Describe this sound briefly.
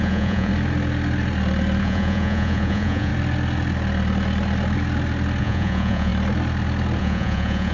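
Small crawler bulldozer's diesel engine running steadily under load as the machine crawls through deep, soft peat mud, its tracks sunk in the bog.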